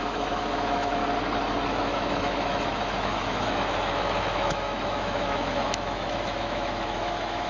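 A vehicle engine running steadily, with a low hum and a dense even noise that do not change. Two faint clicks come about four and a half and five and a half seconds in.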